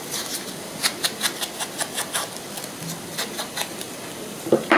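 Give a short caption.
Paper-crafting handling noises at a desk.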